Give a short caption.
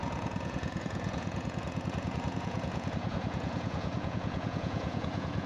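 Engine-driven circular saw rig running steadily under load as a kapok log is fed lengthwise through the blade and split into a plank.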